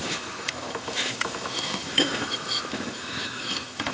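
Light clicks and taps of a rubber zip-gear strip and a craft knife being handled on a ceramic plate, with one sharper click about two seconds in.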